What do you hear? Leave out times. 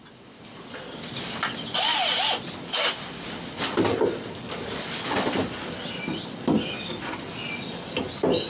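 Cordless drill running in short bursts.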